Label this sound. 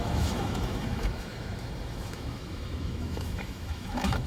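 car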